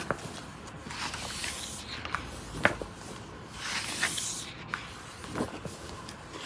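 Pages of a large hardcover art book being turned by hand: soft paper swishes and rustles every couple of seconds, with a few light taps as the pages settle.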